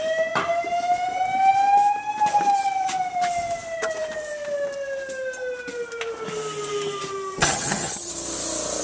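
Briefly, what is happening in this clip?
Fire siren wailing.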